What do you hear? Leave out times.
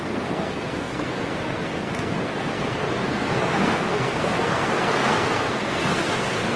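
Steady rushing water noise heard through a submerged camera, swelling louder a few times.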